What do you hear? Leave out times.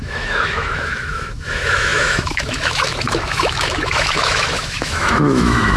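Tall grass rustling and crackling as a landing net holding a brown trout is dragged and handled through it.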